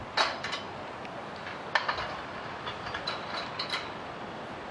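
Irregular sharp metallic clanks and clicks, a few with a short ring, from work on steel scaffolding: a few strong hits in the first half, then a quick run of lighter taps.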